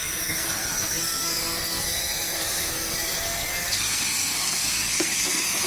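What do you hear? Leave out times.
Electric angle grinder with a thin cut-off disc cutting through square metal tube.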